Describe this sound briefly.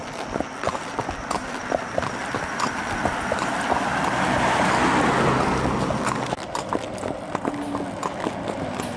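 Hooves of walking horses clip-clopping on an asphalt road: the Belgian gelding and the horse carrying the camera.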